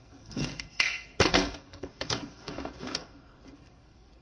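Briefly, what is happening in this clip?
Metal clicks and clatter from a Willcox & Gibbs sewing machine head and its small parts being handled and fitted by hand on a workbench.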